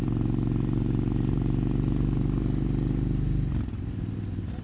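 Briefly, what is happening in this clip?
2003 Suzuki Intruder 1400's V-twin engine through Vance & Hines Classic II pipes, running steadily under way.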